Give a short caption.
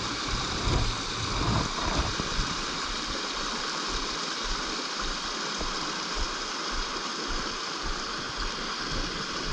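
Small woodland brook running, a steady rushing and gurgling of water, with occasional faint knocks.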